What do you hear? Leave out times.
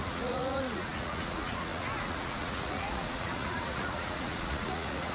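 Steady roar of a waterfall cascading over rocks into a pool.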